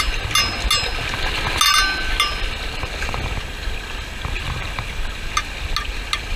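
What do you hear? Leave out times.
Waves washing against shoreline rocks under light wind, with scattered sharp metallic clinks from fishing tackle being handled.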